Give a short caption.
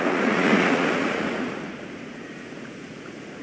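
Ocean surf: waves washing in and drawing back.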